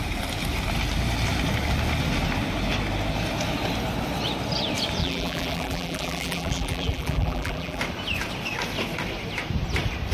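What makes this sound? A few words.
birds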